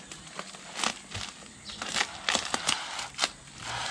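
A plastic-wrapped parcel being cut open with scissors: the plastic wrap crinkles under the sharp snips and clicks, with a longer rustle near the end.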